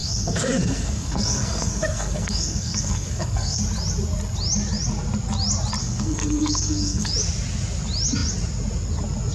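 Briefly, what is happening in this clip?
Forest ambience: a steady high insect drone.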